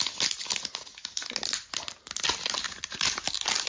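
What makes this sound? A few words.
card pack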